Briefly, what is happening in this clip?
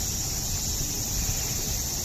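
Steady high-pitched chirring of insects, unbroken and even, over a low outdoor rumble.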